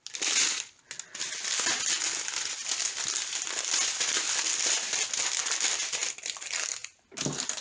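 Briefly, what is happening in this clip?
Clear plastic packaging crinkling as it is handled: a strip of small sealed bags of diamond-painting drills and plastic wrapping.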